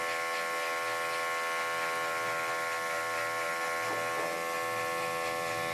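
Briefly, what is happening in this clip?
Corded electric dog clippers with a #40 blade running steadily.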